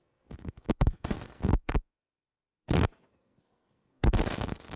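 Motorized arthroscopic shaver trimming the posterior fragment of a degenerative medial meniscus tear. Its loud noise comes in stop-start bursts, then runs steadily from about three and a half seconds in.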